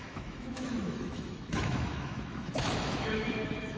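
Badminton rally: rackets striking a shuttlecock, four sharp knocks spaced a second or more apart, with players' footfalls thudding on a wooden sports-hall floor, echoing in the hall.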